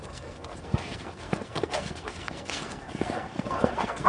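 An adult Central Asian Shepherd Dog growling, low and uneven, at a puppy through a metal kennel fence, with scattered short knocks and scuffs.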